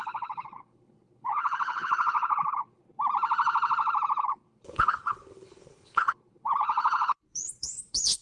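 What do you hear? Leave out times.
A run of animal calls: first several loud, wavering pitched cries over a steady hiss.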